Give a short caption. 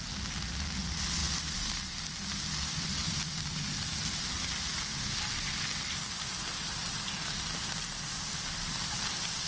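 Beef-and-green-onion rolls sizzling as they fry on a hot griddle pan, a steady hiss that grows a little louder as more rolls go on, with a few light clicks from the tongs.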